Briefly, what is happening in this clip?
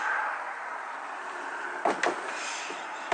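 A glass balcony door being opened.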